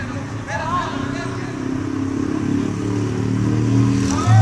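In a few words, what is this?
engine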